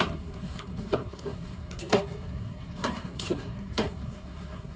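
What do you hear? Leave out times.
Scattered small clicks, taps and scrapes of gloved hands working on the wiring inside a gas boiler's sheet-metal cabinet.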